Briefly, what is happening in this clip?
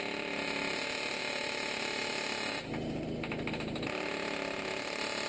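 Pneumatic air hammer running against a steel truck frame, driving out the rivets of a front spring hanger.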